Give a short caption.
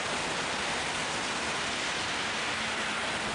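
Steady heavy rain falling on an umbrella held overhead, mixed with the hiss of car tyres on a wet road.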